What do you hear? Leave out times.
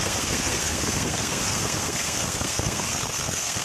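Firecrackers going off on the ground: a loud, continuous rapid crackling with a hiss, lasting the whole stretch without a break.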